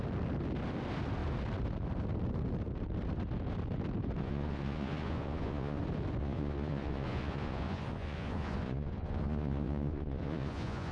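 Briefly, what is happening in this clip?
Loud, steady wind buffeting the microphone, swelling and easing a little: air rushing past during a parachute jump.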